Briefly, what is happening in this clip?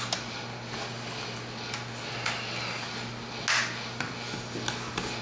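Plastic back cover of a 7-inch tablet being pressed onto its frame, its clips snapping shut one after another around the edge.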